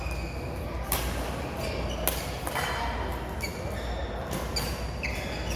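Badminton rackets striking a shuttlecock in a rally: sharp hits at irregular intervals, about six in all, with short high squeaks of shoes on the court floor over a steady low hum in a large hall.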